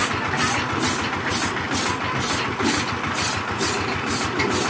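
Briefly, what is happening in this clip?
Miniature walking-tractor model's motor running steadily while it belt-drives a toy chaff cutter that chops grass.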